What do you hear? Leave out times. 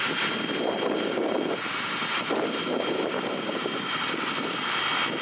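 John Deere tractor engine running steadily under load while pulling a drag-hose slurry injector.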